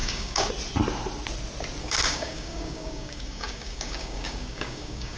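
A few light clicks and knocks of plastic toys being handled: a toy crane bucket and loose plastic pieces in a toy dump truck. The loudest knock comes about two seconds in.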